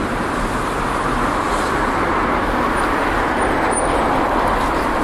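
Steady city street ambience: a continuous hum of road traffic with no single event standing out.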